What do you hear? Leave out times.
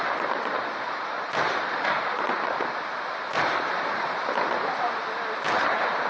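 Fireworks display.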